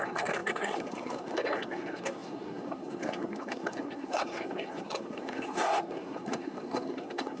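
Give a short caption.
Scattered knocks and clunks as a blanket-wrapped grand piano is pushed and handled, over a steady background hum.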